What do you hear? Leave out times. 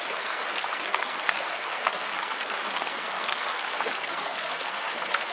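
Shallow mountain stream flowing over rocks and pebbles: a steady, even rush of water with small splashes throughout.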